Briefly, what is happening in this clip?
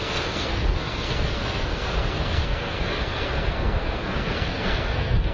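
Airbus A400M's four TP400 turboprop engines, turning eight-bladed propellers, running loud as the transport aircraft passes low overhead.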